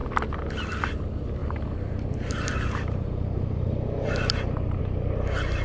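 Fishing reel being cranked in short spurts, about four in all, while playing a hooked fish, over a steady low rumble.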